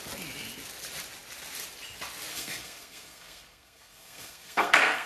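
Metal hand tools clinking and scraping against a Jonway 125cc four-stroke scooter engine while its spark plug is being taken out, with a brief louder noise about four and a half seconds in.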